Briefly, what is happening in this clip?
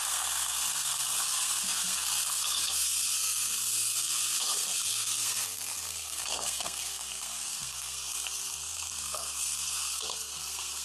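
Sliced eggplant and yellow bell pepper sizzling in hot oil in a frying pan as they are stir-fried, with scattered clicks of the utensil against the pan.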